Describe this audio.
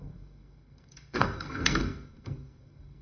Sound effects > Objects / House appliances
A brief, mechanical sound of a window being closed. First, you hear the metal handle moving, followed by a distinct click when the window locks into place. The sound has a dry, sharp tone that is typical of a window lock. I used my IPhone as a recording device and captured the sound in my own room.